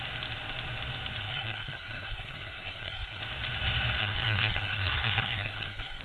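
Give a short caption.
Motorcycle engine running at low revs while rolling down a rough dirt track, under a fluctuating low rumble and scattered small rattles.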